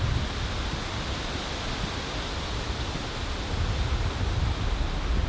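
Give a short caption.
Wind buffeting the microphone: an uneven, gusty rumble over a steady rushing hiss.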